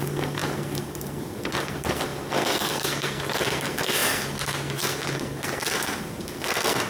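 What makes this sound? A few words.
plastic bag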